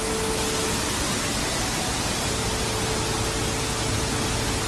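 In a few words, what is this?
noise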